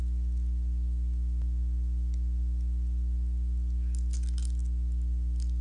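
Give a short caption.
Steady low electrical hum with its overtones, unchanging throughout, typical of mains hum in a sound system's audio feed.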